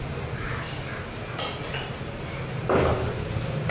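Sharp knocks and clatter of a skinned chicken carcass being handled on a cutting table, two strong ones about a second apart near the end, the second the loudest, with a few fainter ones before, over a steady low hum.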